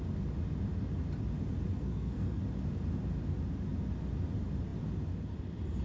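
Hitachi excavator's diesel engine and hydraulics running steadily, heard from inside the cab while the bucket is worked in a trench.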